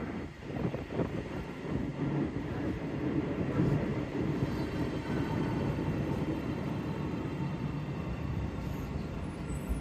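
Alstom Citadis Spirit light-rail train pulling into a station platform and rolling past as it slows to a stop. Its steel wheels rumble on the rails, with a few knocks about half a second in and a faint high whine through the middle.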